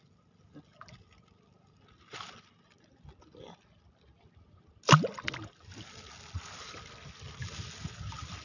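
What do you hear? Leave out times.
Shallow seawater sloshing, trickling and splashing as a fish is worked out of a net with a hooked pole and dropped into a plastic bag.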